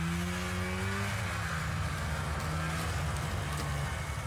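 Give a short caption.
Vintage John Deere 340 snowmobile's two-stroke engine running at changing throttle, its pitch rising and falling as it revs. It fades as the sled rides away.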